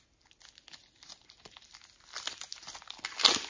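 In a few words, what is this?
plastic bag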